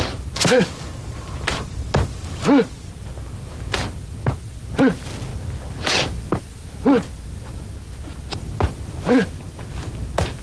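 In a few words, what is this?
exhalation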